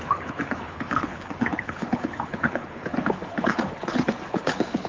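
Hoofbeats of a horse passing by: a faint, uneven clip-clop.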